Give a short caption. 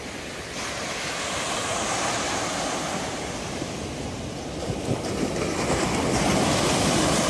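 Small waves breaking and washing up a sandy beach.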